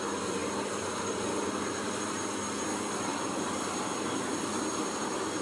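Cessna Grand Caravan's single turboprop engine running steadily, with a thin high whine over its roar, as the plane rolls along the runway.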